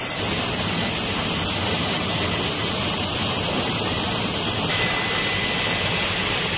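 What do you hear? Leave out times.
MQ-8B Fire Scout unmanned helicopter running on deck: its turboshaft engine whines steadily under the rush of the spinning rotors. The sound shifts abruptly a few times and grows louder.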